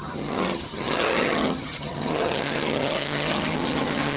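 Formula Offroad buggy's engine revving hard as it climbs a steep dirt slope: two short surges, then a long rev held high from about halfway. Under it, the hiss of paddle tyres spinning and throwing dirt.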